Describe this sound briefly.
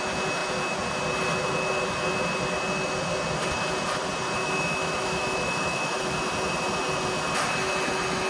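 Vacuum cleaner running steadily, its hose sucking dust off a refrigerator condenser coil as it is brushed.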